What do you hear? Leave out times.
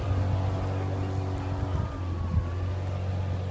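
25 hp Mercury outboard motor driving a small motorboat at speed, a steady engine hum whose pitch shifts a few times.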